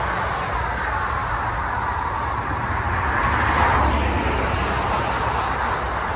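Steady outdoor background noise: a low rumble under a broad hiss, swelling a little about halfway through.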